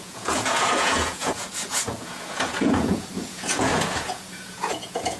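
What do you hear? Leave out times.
Woven repair cloth rustling and rubbing against a bare steel fuel tank as it is handled and pressed into place.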